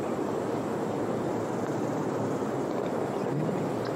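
Steady, faint outdoor background hiss of an open golf course, with a single faint click about two seconds in.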